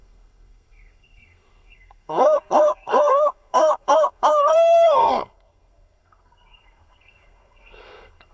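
Loud owl-style hooting, as from an owl locator call used to draw turkey gobbles: a quick string of short hoots ending in one long drawn-out hoot that falls away at the end.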